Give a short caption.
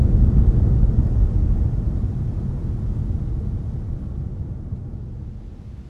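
Breaking ocean surf.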